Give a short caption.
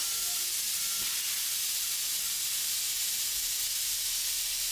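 A reversing alarm beeps steadily.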